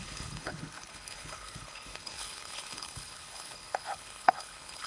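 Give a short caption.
Oil sizzling in a frying pan over a campfire: a steady frying hiss.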